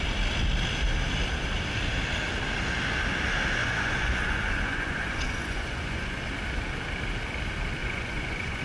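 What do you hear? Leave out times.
Helmet-camera road sound.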